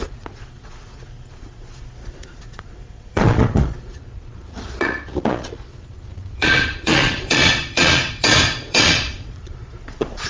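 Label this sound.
hammer tapping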